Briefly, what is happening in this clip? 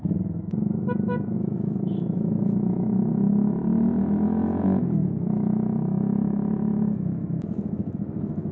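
Keeway Cafe Racer 152's single-cylinder engine running through an Akrapovic full exhaust system with its dB killer fitted, pulling away and riding.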